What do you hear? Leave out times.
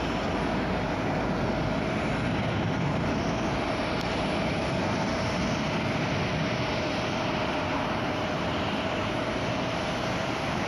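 Jet airliner engines rumbling steadily, with a thin steady whine running through the noise.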